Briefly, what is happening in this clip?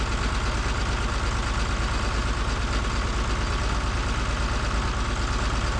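Cockshutt 1750 tractor's diesel engine idling steadily just after a cold start without ether or glow-plug preheat.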